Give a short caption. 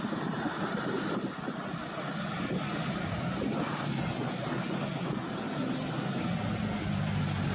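Road traffic passing.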